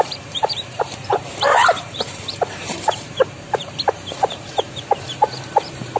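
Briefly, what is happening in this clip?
Broody hen clucking on her nest in short bursts.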